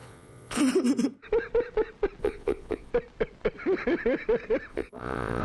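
A man laughing loudly in a quick, even run of ha's for about three and a half seconds, after a short cry about half a second in; it cuts off suddenly and gives way to steady street traffic noise.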